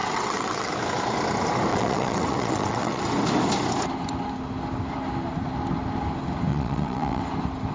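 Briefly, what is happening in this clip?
Diesel tractor engines running steadily as they pull loaded trolleys, heard in a string of separate clips.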